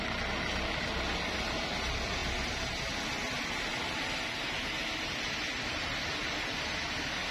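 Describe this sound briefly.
The sawmill's belt-driven stationary engine running steadily at idle, an even mechanical drone with a fast firing rhythm and no sawing.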